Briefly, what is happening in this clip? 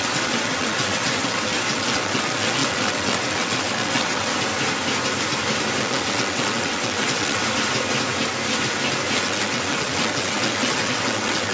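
Electric stand mixer running at a steady speed, its whisk beating chiffon-cake meringue in a stainless steel bowl: an even motor whir with the whisk churning, unchanging throughout.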